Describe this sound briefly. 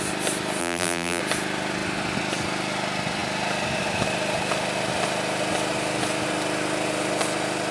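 An engine running steadily at a constant speed, starting and stopping abruptly.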